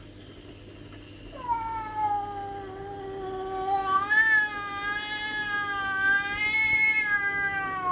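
A black domestic cat's angry caterwaul: one long yowl that starts about one and a half seconds in and is held without a break, wavering up and down in pitch. It is the territorial yowl of a cat whose space is being intruded on.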